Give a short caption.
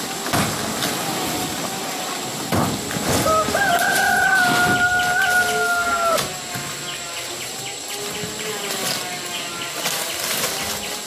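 Farmyard chickens clucking and a rooster crowing.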